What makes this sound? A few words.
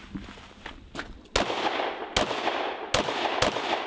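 pistol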